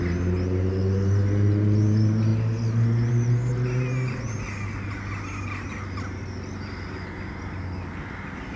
Halesworth market town; sounds of summer through the attic skylight - Next day evening, flocking rooks, swifts/a dog/chimes together
England, United Kingdom, 19 July, ~21:00